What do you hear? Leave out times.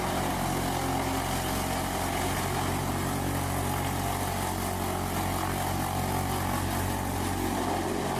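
Large whole-tree chipper's diesel engine running steadily under load as tree trunks are fed in, a constant engine drone with a rougher chipping noise over it.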